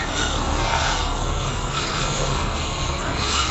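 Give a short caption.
A dense chorus of many caged birds chirping and calling together, small finches and parrots among them.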